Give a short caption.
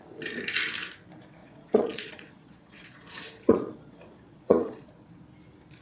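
Washed toor dal tipped from a steel bowl into an aluminium pressure cooker.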